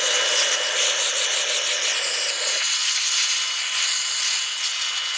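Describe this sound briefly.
Hot-water pressure washer jet spraying on a backhoe's steel frame and loader arm, a steady hiss of spray and steam.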